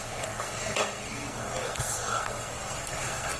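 Knife cutting the rind off a pineapple on a wooden cutting board: three sharp knocks about a second apart, with small crunching ticks in between as the blade goes through the skin.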